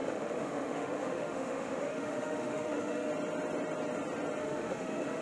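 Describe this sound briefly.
JCB 3DX backhoe loader's diesel engine running steadily under working load while the backhoe digs, with a steady tone above the engine noise.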